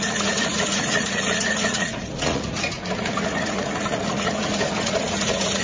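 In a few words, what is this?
fence machine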